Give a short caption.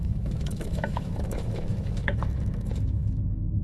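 A steady low hum with faint, scattered clicks and light rattles.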